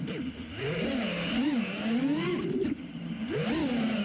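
FPV quadcopter's brushless motors and 4.9-inch props whining as it flies, the pitch swooping up and down with the throttle. There are brief dips where the throttle is chopped, about half a second in and again about three seconds in.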